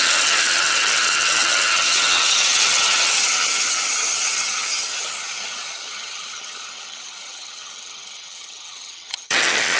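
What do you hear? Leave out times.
Tokaido Shinkansen bullet train passing at speed: a loud rushing hiss that slowly fades as it draws away.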